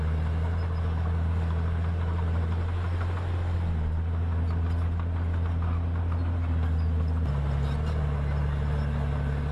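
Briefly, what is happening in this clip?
Diesel engine of a Komatsu D51PX crawler bulldozer running steadily under load, its pitch dipping and recovering several times as the load changes.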